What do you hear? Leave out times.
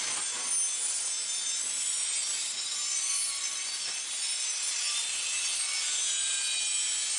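Angle grinder cutting and grinding the steel of a tractor's plough disc, a harsh grinding noise.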